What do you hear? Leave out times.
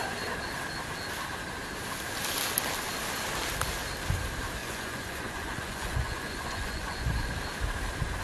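Outdoor night ambience: a steady high-pitched chorus of calling insects with a faint regular pulsing, broken by a few low rumbles.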